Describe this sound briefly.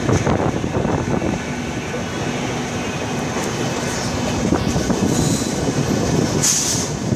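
Humsafar Express coaches running along the track, heard from aboard at an open door or window: a steady rumble with irregular knocks and clatter as the wheels pass rail joints and points.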